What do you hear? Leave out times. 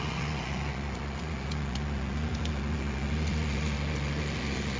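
Long open wood fire burning and crackling.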